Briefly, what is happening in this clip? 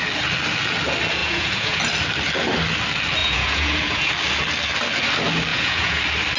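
Cabbage and soaked chana dal sizzling in a kadhai while being stirred and tossed with a spatula. Now and then the spatula scrapes and clinks against the pan.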